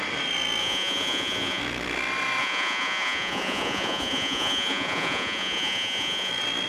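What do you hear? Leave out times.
Onboard sound of a radio-controlled model aircraft in flight: a loud, steady high-pitched motor whine with rushing air beneath it. The pitch dips briefly and climbs back several times as the throttle changes.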